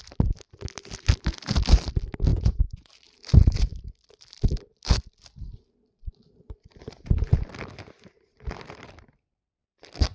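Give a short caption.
Plastic courier mailer bag crinkling and rustling as hands pull away its blue plastic tape and work it open, in irregular bursts with short pauses between.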